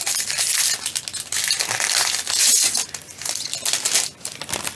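Foil trading-card pack wrapper being torn open and crinkled in gloved hands, a run of crackling rustles that is loudest about halfway through.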